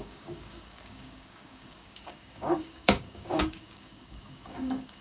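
Wooden spoon stirring a watery vegetable sauce in a non-stick frying pan: liquid sloshing, with a few knocks of the spoon against the pan, the sharpest two in quick succession about three seconds in.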